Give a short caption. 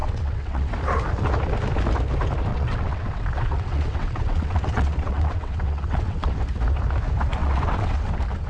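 Mountain bike ridden fast down a rough, rocky enduro trail: a continuous clatter of tyres, frame and chain knocking and rattling over rocks and roots, over a heavy low rumble of wind and jolting on the camera's microphone.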